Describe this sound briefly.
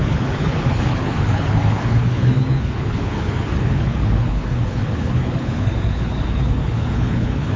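Steady street traffic noise: a continuous low rumble of passing motor vehicles.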